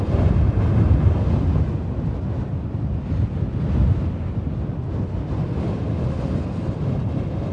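Strong desert wind blowing as a dense, low-heavy rush of noise, swelling in gusts about a second in and again around the middle.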